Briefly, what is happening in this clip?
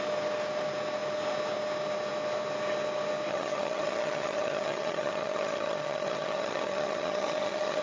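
Helicopter in flight: a steady engine and rotor drone with a constant whine, unchanging throughout.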